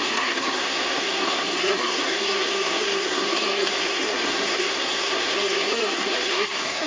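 Electric hand mixer running steadily on its lowest speed, its twin beaters whisking milk in a steel bowl. Near the end it is switched off and the motor's whine falls away as it spins down.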